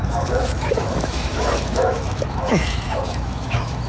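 A dog whimpering in short, faint whines, then one louder whine that falls steeply in pitch a little past halfway.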